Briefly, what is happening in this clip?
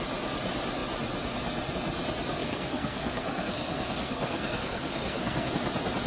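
Helicopter turbine and rotor noise.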